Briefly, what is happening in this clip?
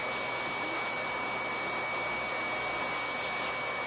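Corded electric pet clippers running steadily as they trim a Yorkshire terrier's coat, an unbroken whirring noise with a constant high whine.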